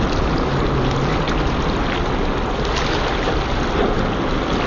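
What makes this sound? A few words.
sea ambience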